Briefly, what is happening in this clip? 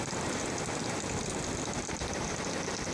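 Underwater reef ambience recorded from within the water: a steady hiss full of irregular sharp crackling clicks, the sound of snapping shrimp.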